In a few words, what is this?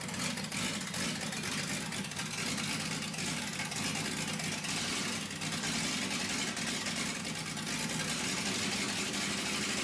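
diesel engine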